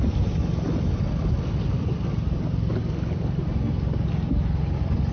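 Small outboard motor on a dinghy running steadily under way, heard from aboard.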